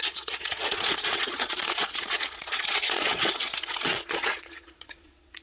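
Small clear plastic bag crinkling as it is handled and pulled at. The crinkling stops about four and a half seconds in, leaving a few faint clicks.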